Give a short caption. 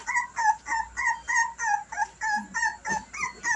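Beagle puppy whimpering.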